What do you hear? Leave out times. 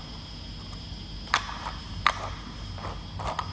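Small plastic jar lids clicking and clacking irregularly as they are handled and shifted on a table, over a steady machine hum with faint high whines.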